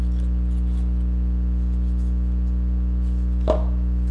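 Steady low electrical hum with several evenly spaced overtones, unchanging throughout, with one sharp click a little past three and a half seconds in.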